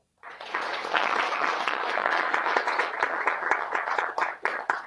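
Audience applauding: a dense run of clapping starts about half a second in and thins to a few scattered claps near the end.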